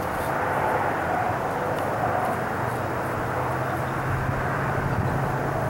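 Distant highway traffic heard from high above the valley: a steady rushing hum of tyres and engines, with a low engine drone joining about two and a half seconds in and fading near the end.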